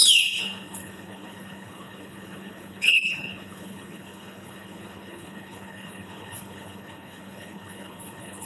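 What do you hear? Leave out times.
Parrots giving short, loud, rising whistled calls, about six spread out at irregular gaps with a few fainter ones between, over a steady low hum.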